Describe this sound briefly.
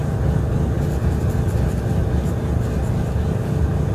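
Colored pencil scratching across paper in repeated small strokes, over a steady low hum.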